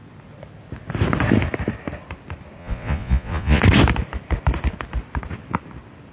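Fingertips tapping on a tablet's touchscreen while typing on the on-screen keyboard: a brief handling noise about half a second in, then a run of faint, irregular light taps.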